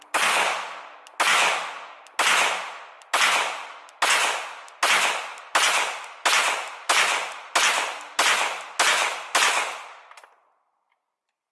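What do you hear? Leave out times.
Glock 17 pistol firing fifteen 147-grain 9mm hollow-point rounds in one string, each shot trailing off in a short echo.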